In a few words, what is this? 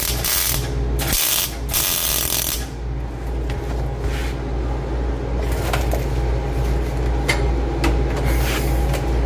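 MIG welder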